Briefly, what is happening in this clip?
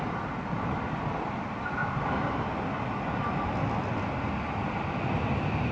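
A JR East E235 series 1000 subseries electric train pulls into the platform.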